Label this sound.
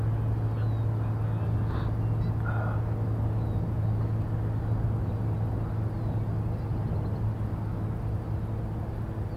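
model jet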